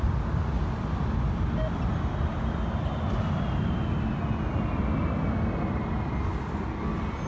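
Four-engine C-17A Globemaster III's turbofans on landing approach: a steady low rumble with a faint high whine that slowly falls in pitch.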